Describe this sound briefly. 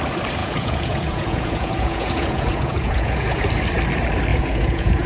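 An outboard motor runs steadily at trolling speed, a low hum under the wash of water along the boat.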